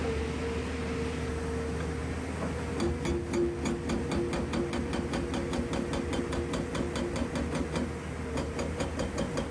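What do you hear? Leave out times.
JCB tracked excavator's hydraulic rock breaker hammering on quarry stone.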